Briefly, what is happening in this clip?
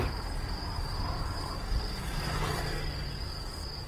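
A car engine idling with a steady low rumble.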